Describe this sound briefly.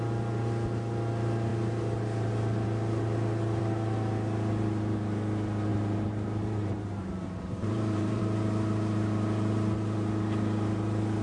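Tow boat's engine running at a steady towing speed: a constant, even drone over water and hull noise.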